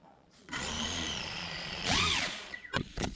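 GEPRC Cinelog 35 FPV cinewhoop's motors and propellers spinning up with a high whine about half a second in. The pitch rises and falls, then comes three short throttle blips near the end, while the drone stays close to the floor.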